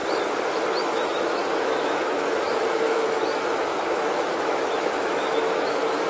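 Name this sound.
outdoor ambience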